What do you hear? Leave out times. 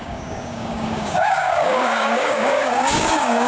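Drift car sliding through a hairpin, its tyres squealing as the engine revs swing up and down again and again.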